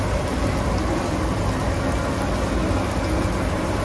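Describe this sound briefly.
Curry masala frying in oil in a pan: a steady sizzle with a few short, sharp clicks.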